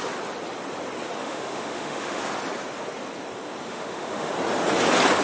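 Waves washing in, a rushing noise that swells and fades, loudest about five seconds in.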